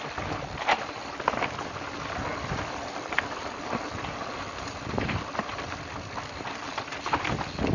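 Mountain bike riding fast down a rough dirt trail, heard from a camera mounted on the bike: a steady rush of tyre and riding noise with frequent knocks and rattles as the bike hits bumps.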